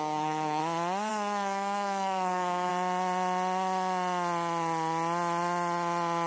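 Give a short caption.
Ported Joncutter 5800 chainsaw, a 58cc two-stroke, running at full throttle under load as it crosscuts a log.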